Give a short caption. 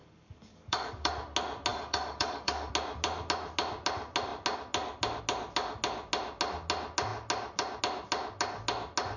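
Hammer tapping a diamond point cold chisel that is cutting a V groove into a steel bar held in a vise, raising a chip.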